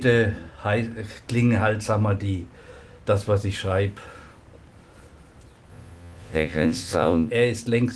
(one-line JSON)
{"title": "billmuthausen - im freien", "date": "2009-08-18 16:47:00", "description": "Produktion: Deutschlandradio Kultur/Norddeutscher Rundfunk 2009", "latitude": "50.29", "longitude": "10.79", "altitude": "288", "timezone": "Europe/Berlin"}